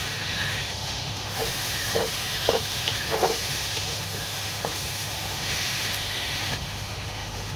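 Chicken pieces in a thick, nearly dry masala sizzling in a pot while a spatula stirs them. A few short scrapes and knocks of the spatula against the pot come about two to five seconds in.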